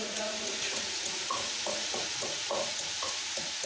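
Chicken frying and sizzling in a metal pot over a gas flame, with a metal spoon stirring and scraping against the pot in repeated short strokes from about one and a half seconds in.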